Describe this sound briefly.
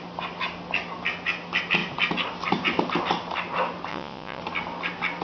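A cat and a duck tussling on a wooden floor: a constant run of light scuffs, taps and patters.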